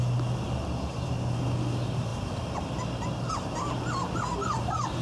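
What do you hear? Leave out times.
Irish Terrier puppy whimpering.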